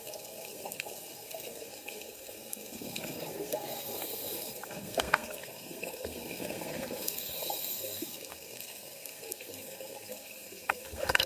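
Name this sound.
scuba bubbles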